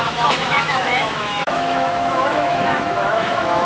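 Background chatter of voices at a street-food stall; after an abrupt cut about one and a half seconds in, a steady droning tone runs under the voices.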